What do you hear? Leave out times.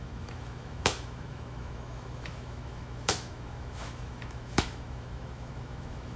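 A small ball tossed up and caught in the hand over and over.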